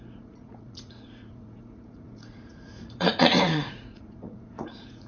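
A woman's single loud burp a little past three seconds in, rough and falling in pitch, lasting under a second.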